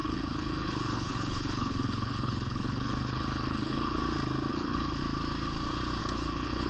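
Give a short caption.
ATV engine running steadily under throttle, heard from on board while riding a rough dirt trail, with a few knocks and rattles from the machine over bumps.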